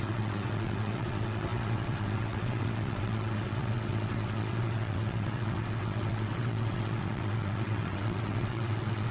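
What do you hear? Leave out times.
A steady low machine hum with a constant rushing noise over it, unchanging throughout.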